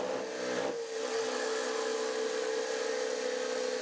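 A high-speed electric motor switches on, spins up within about a second, then runs at a steady high whine.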